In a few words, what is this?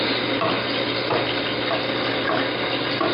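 high chair tray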